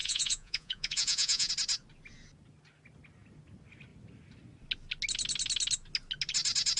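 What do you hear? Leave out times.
Marsh wren singing.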